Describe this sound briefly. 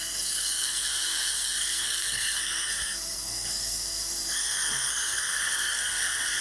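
Implant surgical handpiece whining steadily at a high pitch as a drill bores the implant site in the jawbone.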